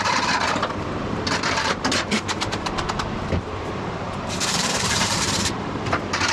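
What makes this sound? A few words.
welder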